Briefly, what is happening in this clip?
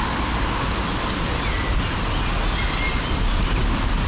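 Wind buffeting the microphone, a steady low rumble, with a few short, faint bird chirps over it.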